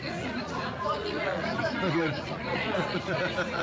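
Several voices chattering at once, with no clear words.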